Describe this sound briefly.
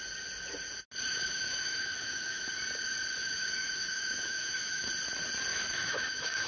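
Steady, high-pitched insect drone, one unbroken whining tone with overtones.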